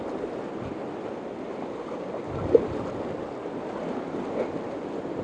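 Sea waves washing and surging against the rocks of the shoreline, a steady rushing wash, with one brief sharp tick about two and a half seconds in.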